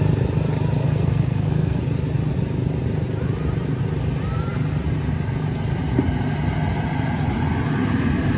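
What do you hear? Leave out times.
Steady low engine hum, as of motor vehicles running nearby, with a couple of faint short rising squeaks.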